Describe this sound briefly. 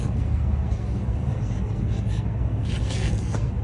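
Steady low room hum, with faint rustling and light taps a few times as gloved hands handle a smartphone.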